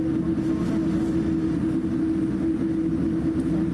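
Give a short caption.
Cabin noise of a Boeing 787-9 taxiing: a steady hum with one constant tone over a low rumble.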